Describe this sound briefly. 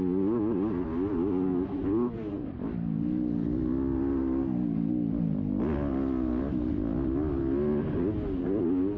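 Motocross bike engine heard onboard, revving hard and falling back again and again as the rider accelerates, shifts and brakes around the track.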